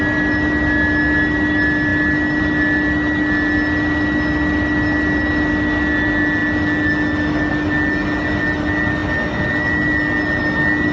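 Steel billet induction heating furnace running: a steady hum and a high steady whine over a constant din of heavy machinery.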